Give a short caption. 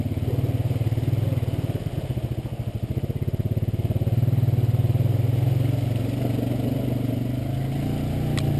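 Quad bike (ATV) engine running under load close to the microphone, its revs rising and falling as it climbs through mud.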